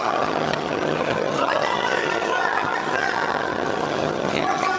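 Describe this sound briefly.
Several voices shouting and calling out, often over one another, in a sports hall, with a few dull thuds mixed in.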